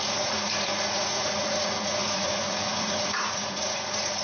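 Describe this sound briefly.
Electric meat grinder's motor running steadily under load as it grinds beef through its finest plate.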